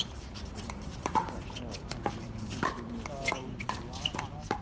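Pickleball rally: paddles striking the hollow plastic ball, a string of sharp pocks at an irregular pace, some in quick pairs.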